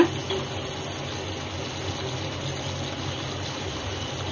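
Sugar syrup boiling steadily in a steel pot.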